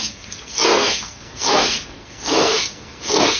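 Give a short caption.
Short-handled straw hand broom sweeping a pile carpet.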